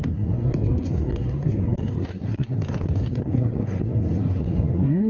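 Close-up eating sounds: biting into and chewing a chicken breast skewer, with scattered sharp clicks and crackles from the food and its handling, over a steady low rumble. Near the end comes a short hummed 'mm' that rises and falls in pitch.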